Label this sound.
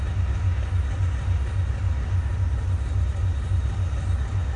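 train horn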